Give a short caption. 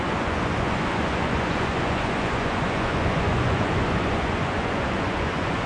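Rain falling steadily in a spring thunderstorm.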